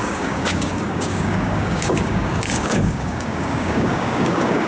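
Vauxhall Astra hatchback's tailgate being pulled down and shut with a thud about two and a half seconds in. A few clicks and knocks come before it, over steady outdoor traffic noise.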